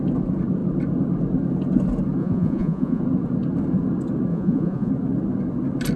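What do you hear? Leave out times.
Steady road and engine noise heard inside a moving vehicle's cab.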